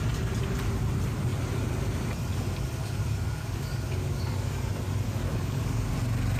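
Steady low rumble of street traffic and motorbike engines, with a thin hiss of hot oil sizzling in a wok of deep-frying battered bananas.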